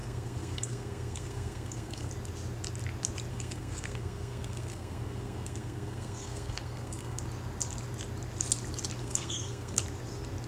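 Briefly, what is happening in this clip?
A Maltese dog crunching and chewing hard homemade sweet potato dog cookies.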